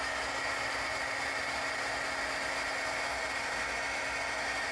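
Craft embossing heat gun blowing hot air steadily, an even whooshing whir with a faint steady hum, while it melts gold embossing powder.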